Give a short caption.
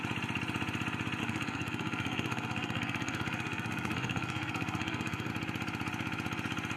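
Single-cylinder Kubota RD85 diesel engine of a two-wheel hand tractor running steadily under load as it pulls a harrow through paddy mud.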